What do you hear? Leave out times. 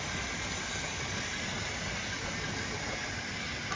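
LEGO model train rolling along plastic track: a steady rumble and hiss of wheels and motors, growing slightly quieter as the locomotives pull away.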